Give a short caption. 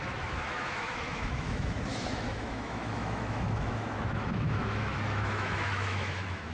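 Lamborghini Diablo VT 6.0 SE's 6.0-litre V12 running while the car stands still.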